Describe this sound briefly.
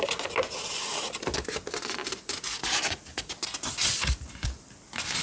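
Paper being handled on a notebook page: irregular tearing, rustling and rubbing as collage paper pieces are torn, laid down and pressed flat.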